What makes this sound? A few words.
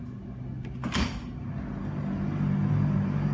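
sliding door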